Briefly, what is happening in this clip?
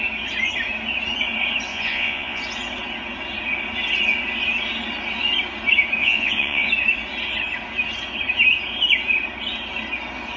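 Small birds chirping continuously in many short, overlapping calls: woodland birdsong from a cat-TV video playing on a television.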